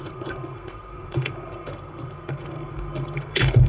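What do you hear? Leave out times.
Small scattered clicks and taps of steel tweezers and a soldering iron tip against a tiny brass threaded insert being heat-set into a 3D-printed plastic gear, over a faint steady hum.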